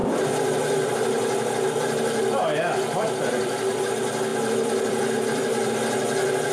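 Bandsaw cutting through a pear-wood log, with the steady rasp of the blade in the wood over the saw's running hum. The pitch wavers briefly about two and a half seconds in.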